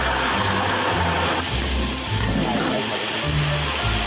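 Hot oil sizzling and bubbling in a large iron wok as sliced ingredients fry, with a ladle stirring through them. A steady hiss that shifts slightly about one and a half seconds in.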